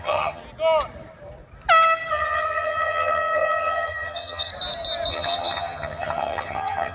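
A single air horn blast about one and a half seconds in, one steady held note lasting roughly two seconds, with shouting voices around it.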